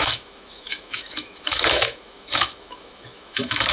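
Typing on a computer keyboard: short runs of keystrokes with pauses between, and a longer quick run near the end.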